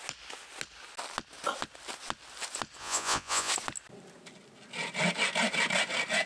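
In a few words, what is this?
hand saw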